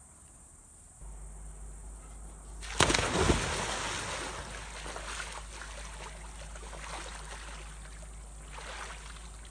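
A person jumps into an inflatable above-ground pool about three seconds in: a sudden loud splash, then water sloshing and lapping that slowly dies away.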